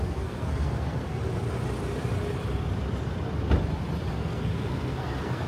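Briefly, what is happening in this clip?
Street traffic: a steady low rumble of passing vehicles.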